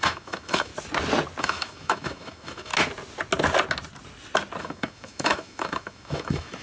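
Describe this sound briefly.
Hand handling of a vacuum cleaner's plastic parts being fitted together: irregular clicks, taps and knocks, with a few sharper snaps among them.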